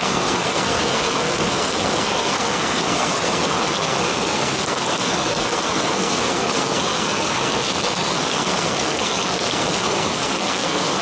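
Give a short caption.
Steady, even rain-like hiss that does not change.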